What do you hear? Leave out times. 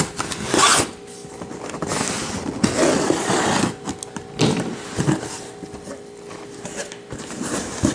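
Hands opening a cardboard package: tearing, scraping and rustling of cardboard and packing in irregular bursts, with a few sharp clicks.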